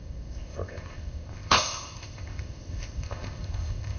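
A single sharp smack about two seconds in, over a low steady hum.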